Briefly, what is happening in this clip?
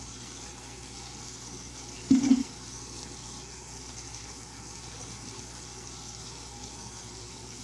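Steady trickling water over a low steady hum, typical of an aquaponics system's circulating water and pump.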